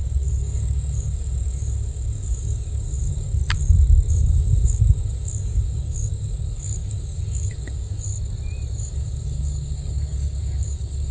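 Crickets chirping faintly in the field: a steady high trill with small pulses repeating about twice a second, over a low rumble.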